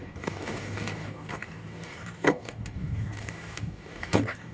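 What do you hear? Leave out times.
Door window of a 1977 Ford F-150 being lowered: a steady low hum from the window mechanism, with a few sharp clicks along the way.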